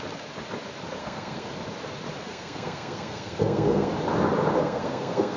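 Rolling thunder: a low rumble that builds and swells into a louder peal about three seconds in.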